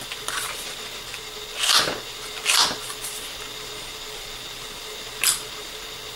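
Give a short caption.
A few short scrapes and taps as nail-stamping tools work a metal stamping plate.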